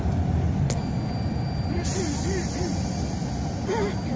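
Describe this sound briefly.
Steady low rumble of a moving vehicle heard from inside.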